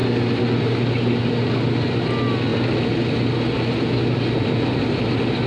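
Turboprop airliner's engines and propellers at takeoff power during the takeoff roll, heard from inside the cabin: a loud, steady drone with a strong low propeller hum.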